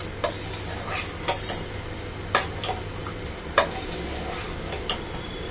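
Metal ladle clinking against a stainless steel pot while stirring thick barley-and-milk kheer: several sharp, irregularly spaced clinks over a low steady hum.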